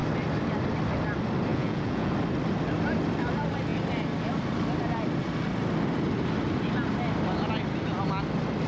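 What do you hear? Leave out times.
Motorbike engine running steadily as the bike rides along, with wind rushing over the microphone in a loud, even roar.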